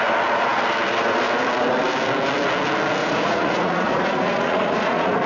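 Belgian F-16's single Pratt & Whitney F100 turbofan engine, loud and steady as the fighter flies its display overhead.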